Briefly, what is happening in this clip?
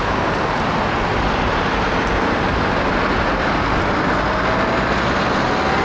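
Road traffic noise: a vehicle going by, the sound growing steadily louder.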